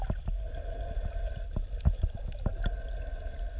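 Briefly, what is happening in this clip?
Underwater sound picked up by a diving camera: a steady low rumble of water moving against the camera housing.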